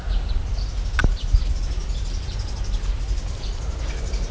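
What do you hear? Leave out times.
Outdoor ambience: faint, scattered high chirps of birds and insects over a steady low rumble.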